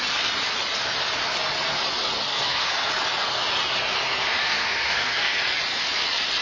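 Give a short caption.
Steady hiss of rain on a wet street, picked up by an outdoor security camera's microphone.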